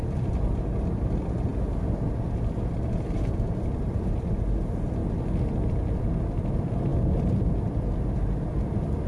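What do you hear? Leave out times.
Road and engine noise heard from inside a moving car's cabin: a steady low rumble of tyres and engine while cruising.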